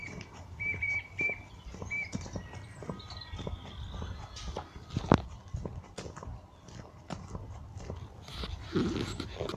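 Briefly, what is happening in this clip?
Footsteps crunching along a gravel canal towpath, a series of short irregular steps.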